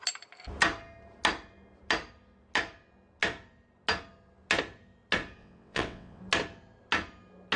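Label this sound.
hammer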